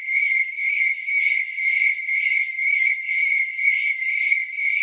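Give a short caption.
Cricket chirping in a steady, even rhythm at one high pitch.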